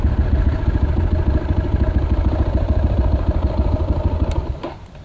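Gazgas GE 250 GZ2's 250cc single-cylinder four-stroke engine running at low speed with a fast, even putter, then cutting off near the end with a couple of clicks.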